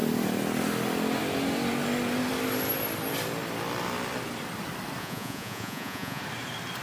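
A motor vehicle's engine passing close by on a busy road, loudest at the start and fading over a few seconds into steady traffic noise.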